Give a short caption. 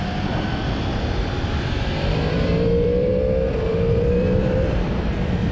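Yamaha MT-10's crossplane inline-four engine, on its stock exhaust, running under way.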